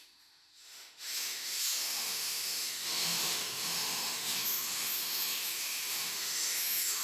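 Electric drill running under load for about seven seconds, drilling into the steel ceiling framing; it starts about half a second in and stops near the end.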